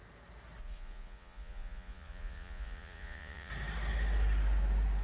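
A vehicle driving past, growing steadily louder to a peak near the end and then starting to fade, with a heavy low rumble.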